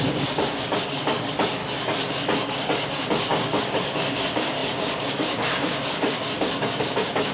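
Stick (shielded metal arc) welding arc crackling steadily as a rod burns along a lap joint, a dense irregular crackle that stops suddenly just after the end.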